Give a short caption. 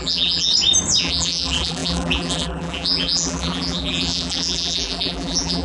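European goldfinches chirping.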